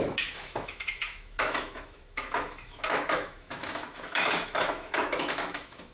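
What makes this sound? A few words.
marble run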